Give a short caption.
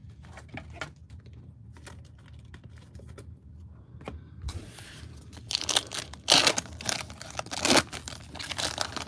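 A 2022 Donruss Optic football card pack being torn open.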